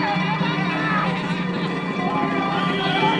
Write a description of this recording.
Descending the steps of the shrine to where the floats are assembled.